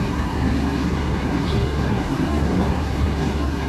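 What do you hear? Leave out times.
Engines of heavy military vehicles, a tow truck and six-wheeled armored vehicles, running as they drive slowly past.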